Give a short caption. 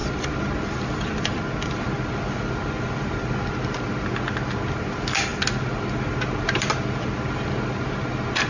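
Art-supply packaging handled by hand: scattered sharp clicks and taps of a plastic pen case and a cardboard-sleeved pencil tin.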